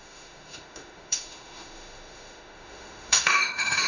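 Steel spoon scraping and clinking lightly against a stainless-steel bowl while scooping out condensed milk. Just past three seconds in comes a sharp metal clink that rings on at a steady high pitch for about two seconds.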